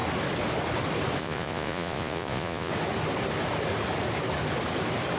種瓜路, 埔里鎮桃米里, Taiwan - sewer
sewer, stream sound, traffic sound
Zoom H2n MS+ XY
Nantou County, Taiwan, 21 April 2016, ~12:00